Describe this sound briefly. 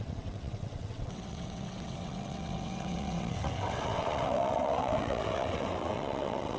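Sport motorcycle running across wet pavement, its engine a steady low hum.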